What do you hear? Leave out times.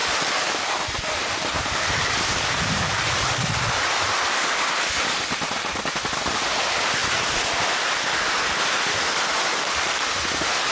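Skis hissing and scraping over spring snow, a steady rushing hiss that swells and fades, with some wind buffeting the microphone.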